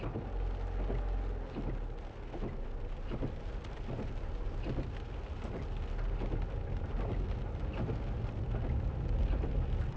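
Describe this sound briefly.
Land Rover Freelander 2 driving slowly on a wet road, heard inside the cabin: a steady low rumble of engine and tyres.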